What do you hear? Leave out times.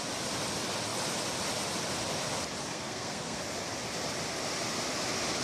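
Fast muddy floodwater rushing and churning in a canal, a steady noise of water.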